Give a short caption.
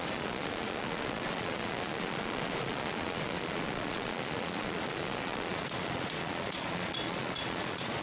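A valley stream rushing steadily.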